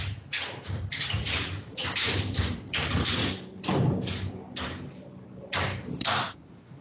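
A rapid, irregular series of taps or knocks, about three a second, that stops near the end.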